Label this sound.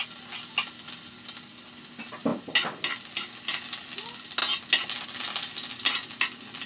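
frying garlic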